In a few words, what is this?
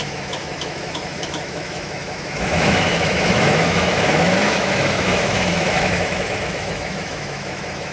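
bus engine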